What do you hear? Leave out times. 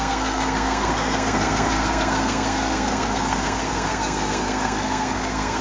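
Wheat thresher running steadily while cut wheat is fed into it, a constant mechanical din with a steady low hum.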